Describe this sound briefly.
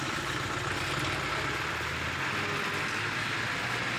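Engine running steadily at idle, a low, even, pulsing hum throughout.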